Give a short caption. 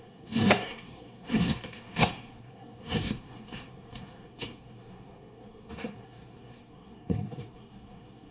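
Kitchen knife cutting kernels off an ear of fresh corn onto a wooden cutting board.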